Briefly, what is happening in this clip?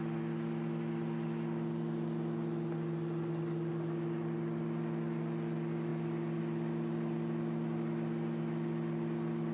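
RAF 2000 GTX SE gyroplane's engine and propeller running steadily in flight, under heavy wind rush on the microphone.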